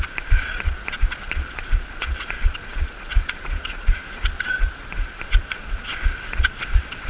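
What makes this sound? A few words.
crutch running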